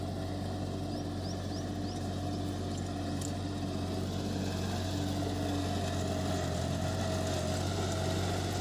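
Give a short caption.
Captain mini tractor's diesel engine running steadily under load while pulling a plough through dry soil.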